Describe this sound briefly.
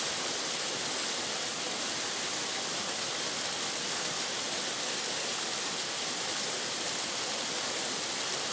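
River water flowing with a steady, even rush.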